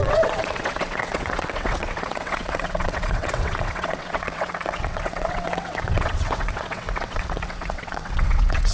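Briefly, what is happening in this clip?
Guests clapping and cheering.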